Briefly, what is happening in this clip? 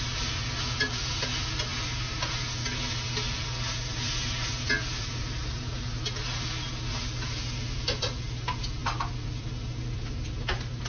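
Ground beef sizzling as it fries in a skillet, stirred now and then so that the utensil scrapes and clicks against the pan. A steady low hum runs underneath.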